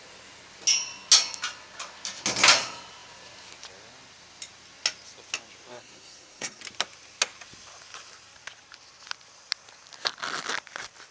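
Metal clanks and rattles of a wire kennel door being shut on an animal-control truck's dog compartment, with the loudest bang about two and a half seconds in, then scattered clicks and knocks as the compartment is latched. Footsteps on gravel near the end.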